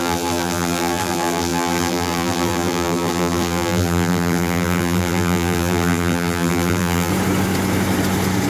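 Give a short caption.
Kubota rice combine harvester's diesel engine running steadily under load as the machine drives and cuts ripe rice, with the rumble of its cutting and threshing gear.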